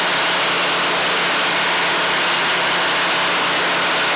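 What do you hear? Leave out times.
Old Meadows circular sawmill running under its belt drive, a loud steady machine hum with a constant low tone.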